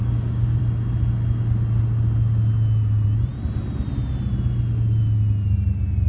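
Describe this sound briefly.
Corvette Stingray's 468 cubic-inch big-block V8 running steadily as the car is driven.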